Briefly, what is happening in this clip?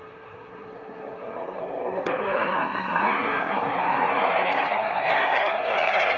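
Jet fighter engine noise from low passes.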